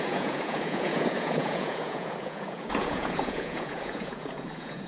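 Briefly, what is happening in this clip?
Small sea waves washing and sloshing against breakwater rocks, swelling louder and falling back as the waves come in, with a couple of brief splashes.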